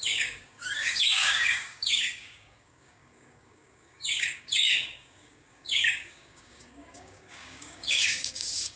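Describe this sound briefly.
Budgerigars chirping.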